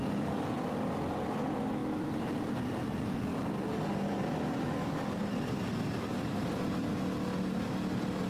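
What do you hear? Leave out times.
Vehicle engine and road noise while driving through a road tunnel, a steady engine hum held in by the tunnel walls.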